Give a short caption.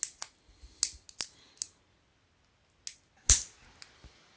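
Thin plastic crinkling and crackling in irregular bursts as fingers pick and peel at the plastic seal on a new 9-volt rechargeable battery.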